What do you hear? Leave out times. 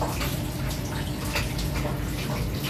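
Kitchen background noise: a steady low hum under an even hiss, with scattered light clicks.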